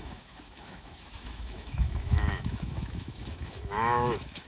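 Cattle mooing twice, faintly: a short moo about two seconds in, with a low rumble under it, and a clearer one near the end.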